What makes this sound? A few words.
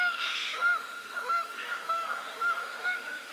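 geese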